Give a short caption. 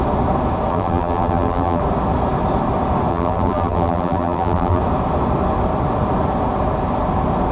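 Steady, loud rushing cockpit noise of an Embraer 175 airliner in flight on final approach, with no change in level.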